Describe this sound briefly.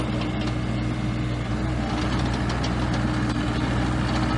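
2018 Bobcat E35 mini excavator's diesel engine running steadily under the hydraulics as the machine tracks and turns, with a few short clanks along the way.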